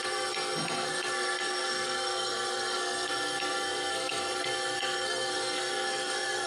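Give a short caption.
Table of a Gardner model 618 surface grinder being cranked by hand along its roller-bearing ways. It gives scattered light clicks and ticks over a steady hum of many tones. The travel is smooth, with no tight or loose spots.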